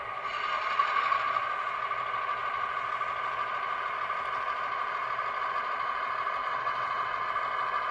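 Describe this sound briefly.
HO-scale model train running along the track.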